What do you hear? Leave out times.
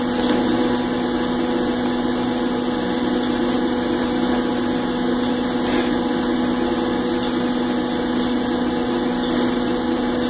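Steady electrical hum at an even pitch, with a higher overtone, that holds unchanged throughout.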